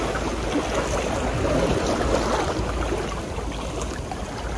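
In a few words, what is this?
sea waves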